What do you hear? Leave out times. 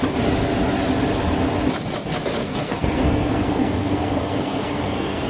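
Automatic corrugated cardboard partition assembly machine running.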